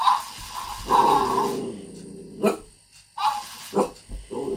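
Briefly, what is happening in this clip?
Alaskan malamute growling and giving short barks and yaps, several separate vocalisations. A talking hamster toy plays the sounds back in a higher, squeaky voice.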